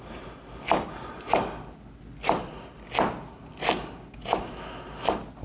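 Chef's knife slicing a leek into julienne strips on a plastic cutting board: seven crisp knife strikes against the board, roughly one every two-thirds of a second, starting about half a second in.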